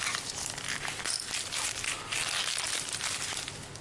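Thin clear plastic packaging crinkling as the bagged phone data cable is handled, in irregular rustling crackles, with one sharp click about a second in.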